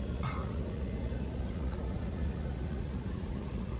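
Steady low rumble of a Ford Super Duty pickup driving on a dirt road, heard from inside the cab, with a brief sharp sound about half a second in.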